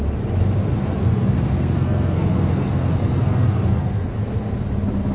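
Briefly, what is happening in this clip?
Inside a 2009 NABI 416.15 transit bus on the move: its Caterpillar C13 ACERT diesel engine and ZF Ecomat six-speed automatic transmission are running under way. The engine note holds steady for long stretches and changes pitch a few times.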